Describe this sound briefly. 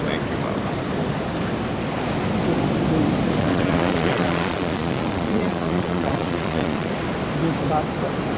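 Ocean surf breaking on a sandy beach: a steady, even rush of waves.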